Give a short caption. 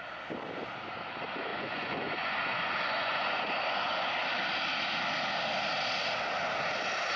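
Boeing C-17 Globemaster III's four F117 turbofan engines on landing approach, passing overhead.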